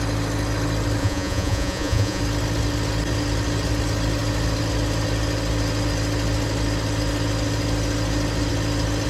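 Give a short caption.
An engine running steadily at close range with an even hum.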